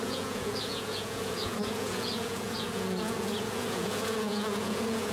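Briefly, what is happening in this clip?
Honeybees buzzing at a hive entrance: a steady hum of many bees flying in and out around the hive front.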